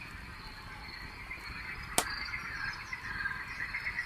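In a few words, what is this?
frog chorus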